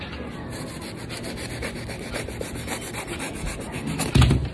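Kitchen knife faintly scraping and slicing through jackfruit flesh as the core is cut out of a section of the fruit, with one sharp knock about four seconds in.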